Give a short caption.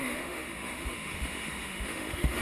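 Motocross dirt bike engine revving up and falling off again and again as it is ridden over the track, heard from a helmet-mounted camera, with repeated low thumps and buffeting.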